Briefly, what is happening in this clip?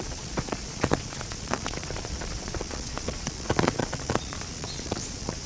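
Rain falling, with water dripping and splashing in irregular taps onto the surfaces below.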